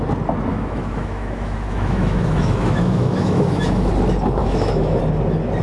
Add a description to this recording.
Recording from Longboat Pass Bridge near the moveable span.